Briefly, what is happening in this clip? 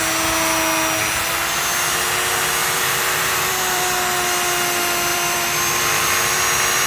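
Dremel Multi rotary tool running at high speed with a brush attachment scrubbing rust off metal: a steady whine over a scratchy hiss.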